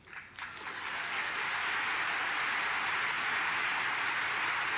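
Large audience applauding, starting about half a second in and swelling within a second to steady clapping that holds throughout.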